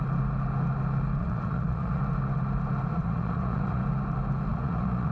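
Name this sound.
vehicle engine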